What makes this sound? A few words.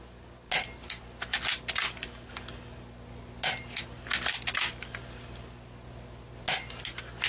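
airsoft pistol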